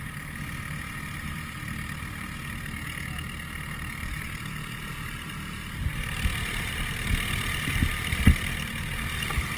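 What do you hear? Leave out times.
Steady low rumble of a light aircraft's piston engine idling.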